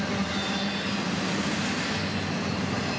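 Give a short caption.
Double-stack intermodal train's loaded container well cars rolling past steadily on a curve: steel wheels running on the rails, with faint high wheel squeal.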